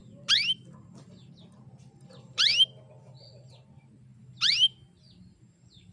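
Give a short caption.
Female canary calling: two short twittering calls.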